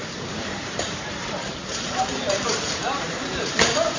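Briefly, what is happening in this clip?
Busy pedestrian shopping-street ambience: overlapping voices of passers-by in a steady background murmur.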